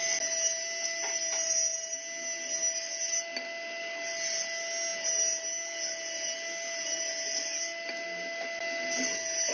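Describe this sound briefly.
Table saw blade on a combination woodworking machine running with a steady whine, ripping long hardwood strips in repeated passes.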